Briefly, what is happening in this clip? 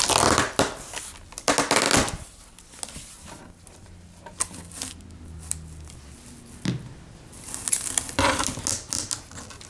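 Packing tape being pulled and torn off a cardboard shipping box.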